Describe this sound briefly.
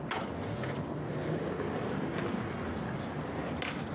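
Skateboard wheels rolling over concrete with a steady gritty noise and occasional sharp clacks of the board.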